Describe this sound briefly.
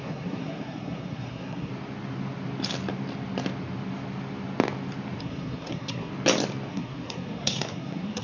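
Plastic Lego bricks clicking and clacking as they are handled, set down on a wooden floor and pressed together: scattered sharp clicks.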